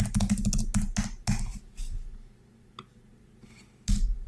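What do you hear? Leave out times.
Typing on a computer keyboard.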